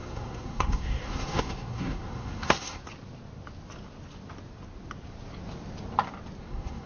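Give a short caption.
Kittens batting a ball around a hard plastic circular track toy: irregular sharp clicks and knocks of the ball and paws against the plastic.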